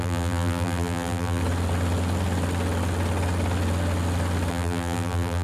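Sikorsky CH-53 heavy-lift helicopter hovering, its rotors and engines running as a steady deep drone over a wide rushing noise.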